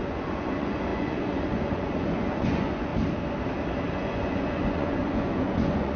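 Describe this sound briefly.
Passenger train at a station platform, running with a steady rumble and several held machine tones.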